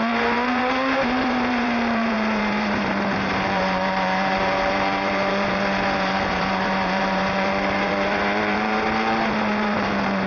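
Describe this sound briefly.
Sport motorcycle engine running under way, its pitch rising and falling several times as the rider speeds up and eases off.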